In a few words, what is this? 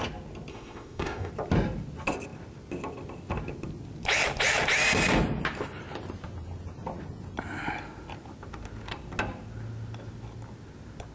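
cordless drill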